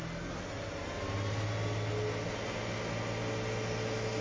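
Case IH 7240's six-cylinder diesel engine, heard from inside the cab, speeding up as the hand throttle is pushed forward, then holding at the higher speed from a little over a second in.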